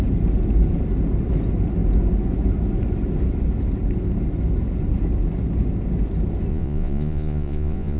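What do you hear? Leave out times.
Boeing airliner rolling out on the runway after touchdown, heard from inside the cabin: a loud, steady low rumble of engines and wheels that slowly eases as the plane slows.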